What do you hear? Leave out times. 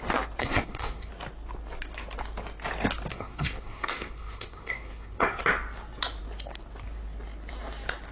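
Close-miked chewing and biting: irregular wet mouth clicks and small crunches of food being eaten, a few louder crunches now and then.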